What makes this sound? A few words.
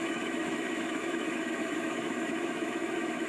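fidget spinner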